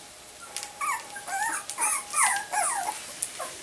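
A four-and-a-half-week-old Cavapoo puppy whimpering: a quick run of short, high whines that bend up and down in pitch, starting about a second in and stopping just past the three-second mark.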